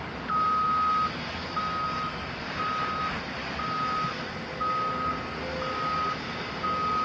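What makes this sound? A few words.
reversing alarm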